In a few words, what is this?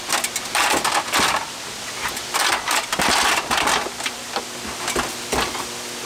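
carpentry work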